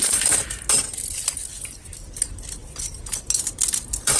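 Metal costume jewellery (bangles and chains) clinking and jangling as it is handled and sorted, with a cluster of louder clinks at the start and again near the end.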